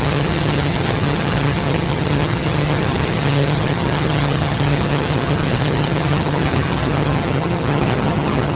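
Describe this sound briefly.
John Deere 4020's six-cylinder diesel running steadily under load, driving a two-row New Idea corn picker through standing corn. A dense, even machine noise over a constant low engine drone.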